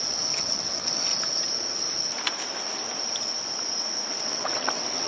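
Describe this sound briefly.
Crickets chirping in a steady, high-pitched chorus that never lets up, over a faint outdoor hiss, with a few tiny clicks.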